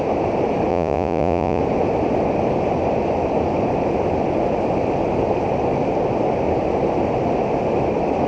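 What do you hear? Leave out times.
Fast river water pouring over a small weir and rushing around rocks: a steady, even rush that does not change.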